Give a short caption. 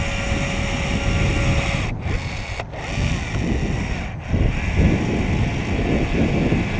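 Wind buffeting the microphone in a dense, loud rumble.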